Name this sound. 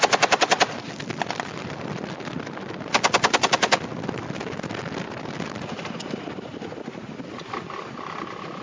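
machine gun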